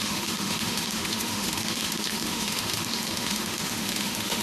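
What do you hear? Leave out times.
Asparagus spears sautéing in a little oil in a frying pan: a steady sizzle.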